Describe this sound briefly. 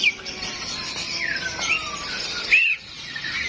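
Many caged songbirds chirping and twittering together: short, sharp whistled chirps that rise and fall, over a constant high twitter from the crowded cages.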